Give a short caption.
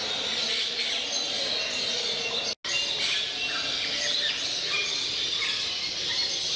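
A dense, steady chorus of many caged birds chirping and squawking at once, with shrill calls standing out.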